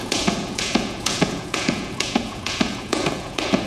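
Jump rope skipping: sharp taps in a steady rhythm, about four a second.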